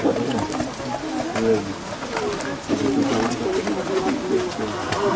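Indistinct voices of people talking, none of it clear speech.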